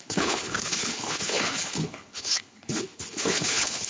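Cardboard shipping box being opened by hand: flaps and packing rustling and scraping, with irregular small knocks.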